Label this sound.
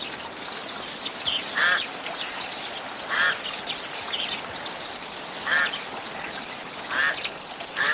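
bird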